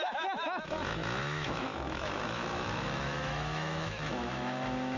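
Kawasaki KLX110 pit bike's small air-cooled four-stroke single engine revving hard. The throttle is held wide open for a burnout, spinning the rear tyre on a minivan's floor, and the revs dip briefly about four seconds in.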